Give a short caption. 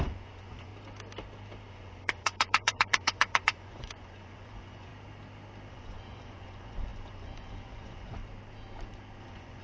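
Minivan cabin with the engine humming steadily.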